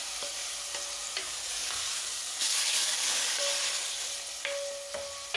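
Hot tempering oil with seeds, curry leaves, garlic and chillies sizzling as it is scraped from a small pan into a pot of okra curry with a wooden spatula. The sizzle swells about two and a half seconds in, and a few sharp clicks come near the end.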